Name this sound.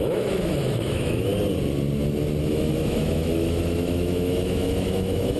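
motorcycle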